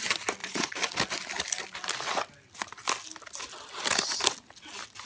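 A yellow padded mailer being cut open with scissors and handled, its paper crinkling and rustling. There is a short lull a little after two seconds in before the rustling starts again.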